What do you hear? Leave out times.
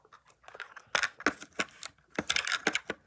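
Hard plastic toy capsule being handled and twisted open, giving clusters of sharp plastic clicks and rattles, with short quiet gaps between them.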